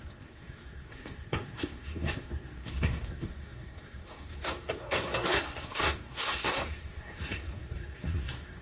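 Kitchen clatter: pans and utensils being handled, with scattered clicks and knocks and a cluster of sharper clatters about four and a half to six and a half seconds in. There is a short rasping sound near the end.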